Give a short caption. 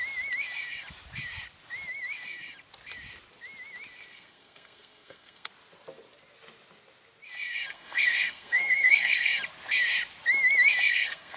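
Rabbit squealing in distress as it is grabbed and pulled from its burrow: a rapid run of short, high, wavering cries in two bouts.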